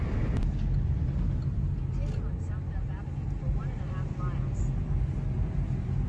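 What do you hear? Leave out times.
Steady road and wind noise of a car moving at speed.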